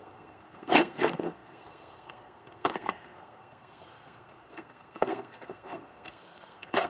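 Short plastic clicks, knocks and scrapes in a few brief clusters, loudest about half a second in, as a plastic trim-removal tool pries at plastic retaining clips and the tools and parts are handled.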